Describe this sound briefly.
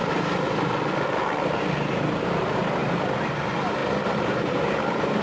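Helicopter hovering low overhead, its rotor and engine running steadily, with voices underneath.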